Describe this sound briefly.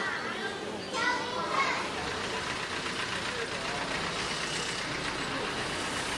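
Busy street ambience.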